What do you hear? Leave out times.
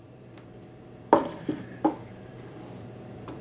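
Pneumatic stapler fed by an air hose, firing staples into wooden shims on plywood.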